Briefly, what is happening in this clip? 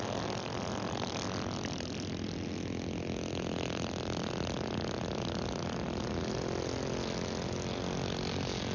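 A pack of racing mini bikes, their small engines buzzing together and revving up and down.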